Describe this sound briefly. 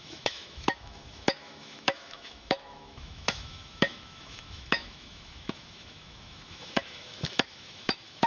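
A machete chopping goat meat and rib bones on a wooden log chopping block.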